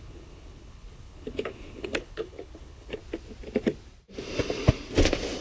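Small plastic-and-metal clicks and taps of a tip-up being set by hand, its spring-steel flag bent down and hooked onto the trip mechanism. About four seconds in the sound breaks off, then louder knocks and rustles of gear being handled follow.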